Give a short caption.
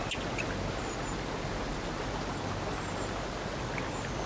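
Outdoor nature ambience with a steady soft hiss.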